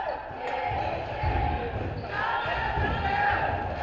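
A basketball bouncing on a hardwood gym floor in repeated thuds as play moves up the court, with indistinct voices echoing around the hall.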